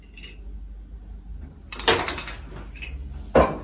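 Ground black pepper being shaken from its container onto the mücver mixture, a short grainy rustle about two seconds in, followed near the end by a sharp knock of something set down or handled.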